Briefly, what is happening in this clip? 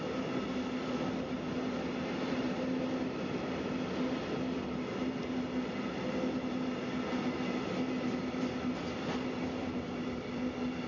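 A train making a steady, unbroken hum with a constant pitch that holds unchanged throughout.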